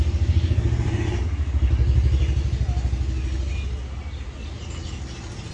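An engine running nearby: a low throbbing rumble that comes in suddenly and eases off after about four seconds.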